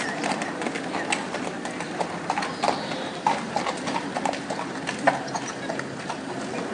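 Hoofbeats of a ridden horse moving over an indoor arena surface: a run of uneven knocks.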